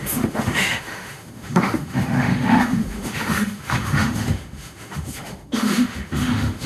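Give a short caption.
A dog scuffling on carpet and making short grunting and whining noises in irregular bursts as it bucks and twists against a plush neck pillow.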